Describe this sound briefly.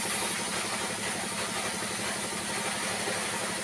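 Sawmill band saw running steadily over the drone of its diesel drive engine, the blade ripping through timber being fed by hand.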